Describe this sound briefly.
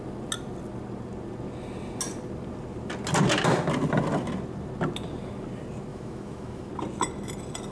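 A metal kitchen knife clinking and scraping against a glass Pyrex measuring cup while stirring partly melted soft plastic, in irregular taps.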